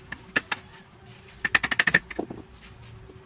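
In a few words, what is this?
wood chisel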